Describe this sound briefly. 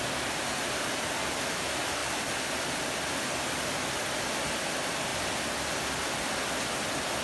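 Heavy rain falling on corrugated metal roofs: a dense, steady hiss of drops that holds at the same strength throughout.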